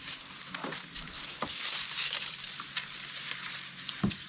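Occasional knocks and bumps from a plastic fishing kayak being eased in among overhanging branches: two soft knocks early and one louder dull thump about four seconds in, over a faint steady high whine.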